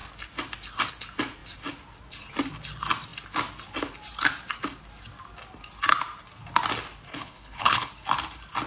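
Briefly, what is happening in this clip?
Hard white ice cubes being bitten and chewed close to the microphone.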